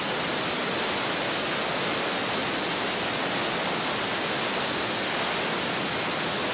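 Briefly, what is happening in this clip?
Freefall wind rushing over a skydiving camera's microphone: a loud, steady roar of air.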